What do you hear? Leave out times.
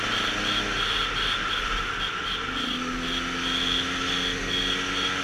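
KTM 125 enduro motorcycle's two-stroke engine running while riding, its pitch holding, stepping and rising and falling as the rider works the throttle and gears.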